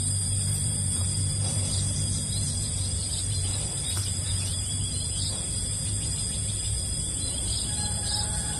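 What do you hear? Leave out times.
Steady high-pitched drone of insects.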